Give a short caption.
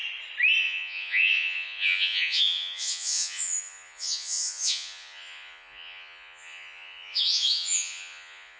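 Songbirds chirping and whistling in quick series of short notes over a faint hiss.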